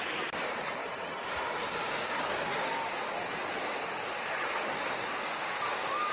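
Steady rush of sea water with wind, holding level without breaking surges. Faint voices come in briefly near the end.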